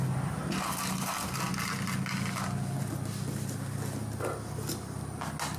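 Vinyl motorcycle seat cover crinkling and scraping as its edge is worked around the seat base with an awl, in irregular crackles. There is a sharp tap near the end as the awl is set down on the table.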